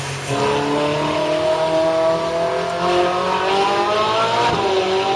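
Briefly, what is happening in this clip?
High-performance sports car engines on a racetrack, revving hard as the cars pass, with the revs climbing and dropping at gear changes.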